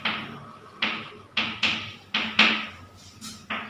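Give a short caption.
Chalk tapping and scratching on a chalkboard as handwriting is written.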